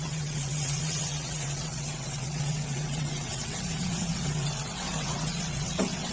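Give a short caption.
A thick mixture sizzling and hissing steadily in a steel pot on the stove as it is stirred with a wooden spatula, over a steady low hum.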